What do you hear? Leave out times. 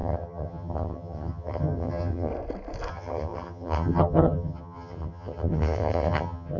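Muffled underwater sloshing and gurgling picked up by an action camera held below the surface, with irregular low thumps as a dog paddles and wades right beside it.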